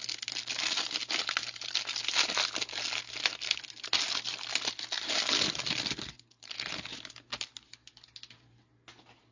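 Clear plastic wrapper on a stack of trading cards crinkling and tearing as it is pulled off. The crackling is dense for about six and a half seconds, then thins to a few scattered crinkles.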